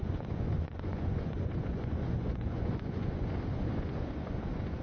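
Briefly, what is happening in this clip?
Steady rushing noise of wind on an outdoor security camera's microphone, filling the sound without letting up.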